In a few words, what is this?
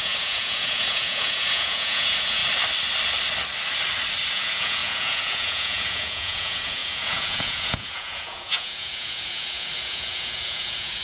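cutting torch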